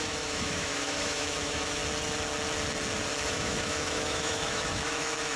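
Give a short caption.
Steady mechanical hum with a constant whine and a hiss behind it, unchanging throughout.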